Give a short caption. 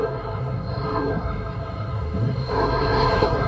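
Nathan P5A five-chime air horn on an approaching Norfolk Southern SD70ACe locomotive played in a horn show.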